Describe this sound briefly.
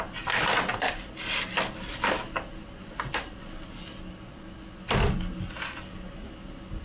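Hands working at a 3D printer's bed with a freshly applied magnetic sheet.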